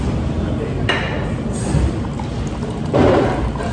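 Diet Coke poured from a can into a glass, starting suddenly and loudly a little after two and a half seconds in and tapering off. A single sharp click comes about half a second in.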